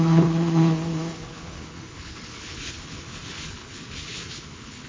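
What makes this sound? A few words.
insect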